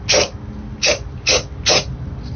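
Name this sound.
spray paint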